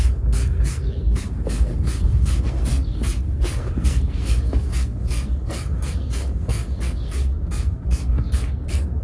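Trigger spray bottle pumped over and over in quick short squirts, about three a second, misting acid wheel cleaner onto the back of an alloy wheel. A low steady rumble runs underneath, and the spraying stops shortly before the end.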